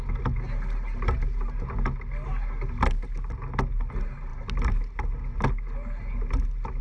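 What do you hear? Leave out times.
Racing eight-oared rowing shell under way: water rushing along the hull and a heavy low rumble of wind and water on a hull-mounted camera's microphone, with frequent sharp clicks and knocks throughout.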